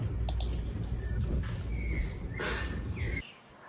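Half a lime squeezed by hand over raw potato wedges: faint handling noise with a few small clicks, then a short louder rustle near the end before the sound cuts off.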